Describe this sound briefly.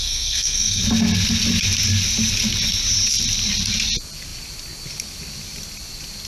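Steady high-pitched insect drone with scattered light clicks and rustles.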